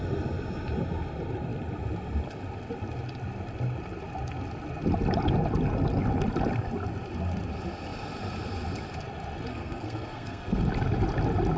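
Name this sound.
scuba regulator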